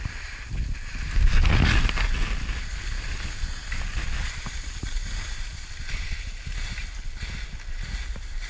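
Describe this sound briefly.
Wind buffeting the microphone outdoors.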